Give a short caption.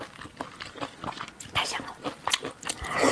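Close-miked eating of chewy wide hot-pot glass noodles: wet chewing and smacking clicks throughout.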